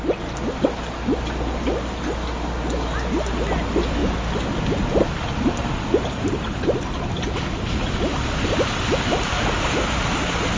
Utena, Lithuania, after the rain
Heavy rain is over. Some gurgling waters in the grass, probably rain-well...like previous recording, this is done with Sennheaiser ambeo headset
Utenos apskritis, Lietuva, 6 August 2022, 14:15